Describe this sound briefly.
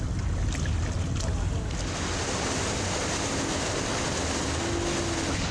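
Motorboat under way: wind buffeting the microphone and water rushing along the hull, over a steady low rumble.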